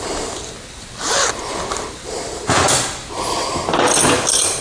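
A screwdriver being packed into a zippered canvas tool pouch: the fabric rustles and rasps, with one sharp knock a little past halfway and more rasping and light clinks near the end.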